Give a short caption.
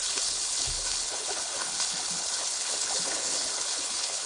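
Ribeye steak sizzling in a hot cast-iron skillet: a steady, high hiss of meat and fat frying.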